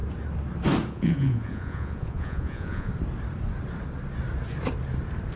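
A sharp knock about half a second in, followed by a couple of harsh, falling, crow-like caws, over a steady low rumble.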